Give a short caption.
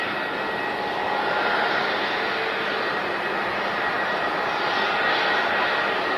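Jet engines of an Airbus A320-family airliner running at high power during its takeoff roll.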